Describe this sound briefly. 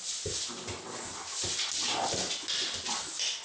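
Two dogs play-fighting: dog play noises mixed with a rapid run of short scuffling sounds of paws and claws on a laminate floor.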